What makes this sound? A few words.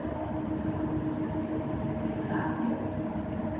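hum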